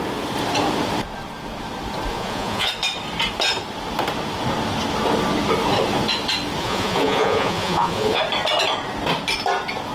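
Dishes and kitchen utensils clinking and knocking irregularly in a ramen shop kitchen, over a steady background hum.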